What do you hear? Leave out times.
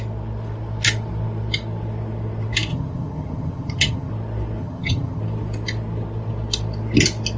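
Small screwdriver turning a tiny screw into a plastic transforming robot figure.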